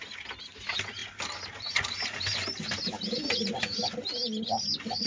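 Turkish tumbler pigeons cooing, with low repeated coos and short high, thin calls over them, getting busier about two seconds in.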